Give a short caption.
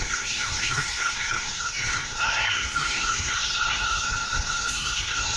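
Rainforest ambience of many birds calling: a rapid run of repeated high notes pulses on and off over assorted chirps and whistles.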